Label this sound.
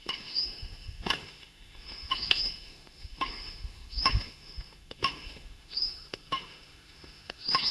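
badminton racket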